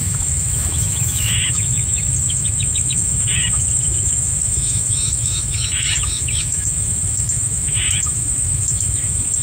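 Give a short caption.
Rice-field ambience: insects drone steadily in a high, even note.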